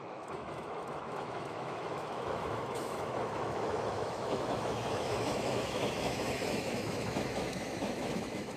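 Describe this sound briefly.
Passenger train crossing a steel girder bridge: wheels clattering over rail joints and the bridge rumbling. The sound grows louder as the train approaches, is loudest as it passes.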